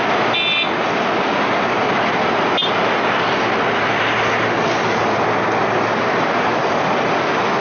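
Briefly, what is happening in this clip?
Steady, loud rushing vehicle noise.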